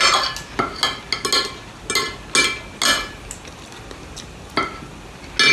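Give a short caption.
Metal spoon and fork clinking and scraping against a ceramic plate as food is scooped up, in an irregular string of sharp clinks with a short ring.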